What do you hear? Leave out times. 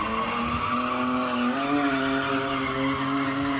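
A car drifting.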